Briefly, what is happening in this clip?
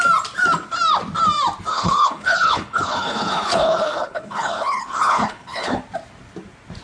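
Labrador retriever puppies whining and yelping in quick succession, short high calls that slide down in pitch.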